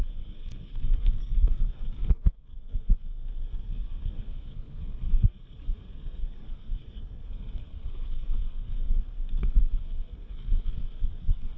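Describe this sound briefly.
Mountain bike rolling fast down a dirt singletrack: wind buffeting the bike-mounted camera's microphone over a low rumble of tyres and frame.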